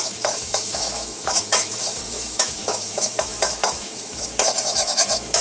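A spatula stirring and scraping against the pan, with irregular knocks several times a second, through a steady sizzle of chili paste, onion and spices frying in hot oil.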